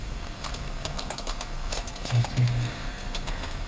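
Typing on a computer keyboard: irregular runs of quick key clicks.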